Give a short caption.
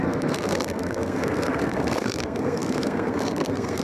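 Motorcycle running at a steady road speed, with wind rushing over the microphone.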